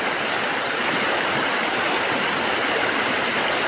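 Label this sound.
stream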